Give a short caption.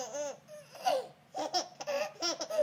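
Baby laughing.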